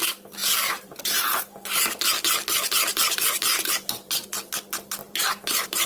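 Spatula scraping and stirring thick atta halwa around a heavy-bottomed kadhai as the sugar is mixed in, in quick repeated rasping strokes, several a second.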